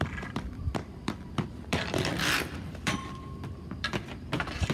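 A hockey stick, ball and inline skates clatter on a concrete driveway: a string of sharp taps and clacks, with a short scraping hiss about two and a half seconds in. One clack just after three seconds rings briefly.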